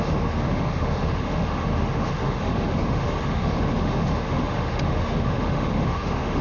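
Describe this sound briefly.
Scania 113 truck's 11-litre straight-six turbo diesel idling with a steady low rumble.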